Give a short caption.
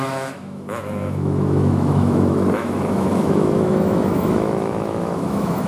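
Large coach bus's diesel engine accelerating as the bus pulls away, its note rising.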